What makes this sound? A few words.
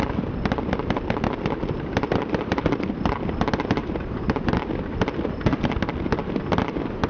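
fireworks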